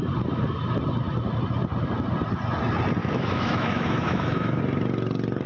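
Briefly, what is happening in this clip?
Motorcycle riding along a road: the engine running under heavy wind rush on the microphone, its pitch shifting up and down with speed.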